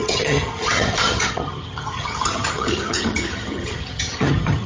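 Forks clinking on ceramic plates and eating sounds at a table, with a few sharp clicks spread through, the last two near the end.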